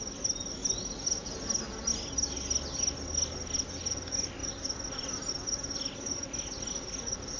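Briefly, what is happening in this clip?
A dense chorus of insects trilling steadily at a high pitch.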